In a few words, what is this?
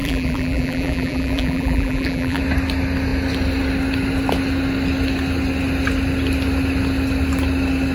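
machine hum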